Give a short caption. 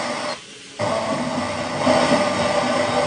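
Daiichi car multimedia head unit's FM radio played through its speaker while being tuned.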